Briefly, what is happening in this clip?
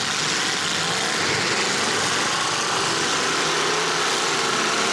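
Several demolition derby cars from the 1980s class running and revving hard together as they drive at each other in the arena, engine pitches rising and falling over one another throughout.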